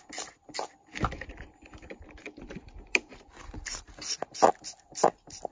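Compressed air escaping through the leaking mechanical seal (presetupa) of a Linhai ATV water pump, spluttering out through soapy water at the weep hole in irregular pops and crackles as the bubbles form and burst. The leak is the sign that the seal has failed.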